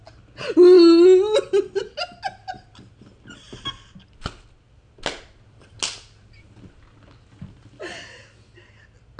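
A woman laughing hard: a loud, wavering laugh about a second in, then scattered giggles with a few sharp knocks, and another burst of laughter near the end.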